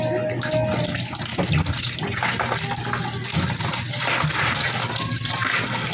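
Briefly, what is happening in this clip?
Water splashing and running while freshly boiled freshwater crabs are washed and cleaned by hand, with frequent small splashes and clicks of shell handling.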